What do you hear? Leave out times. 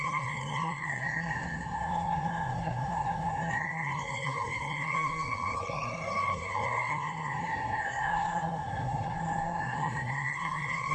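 Federal Q2B mechanical siren on a fire engine, repeatedly wound up and left to coast down in slow rising and falling wails.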